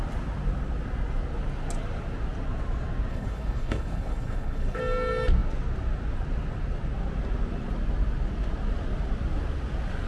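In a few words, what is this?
street traffic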